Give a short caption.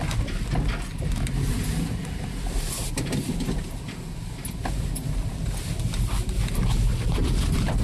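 Footsteps on grass and a dirt path with irregular rustles and knocks from the brush, over a steady low rumble of wind on the microphone.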